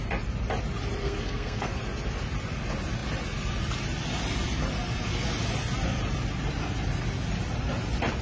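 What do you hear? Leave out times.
Raw chicken being cut and pulled apart with a knife.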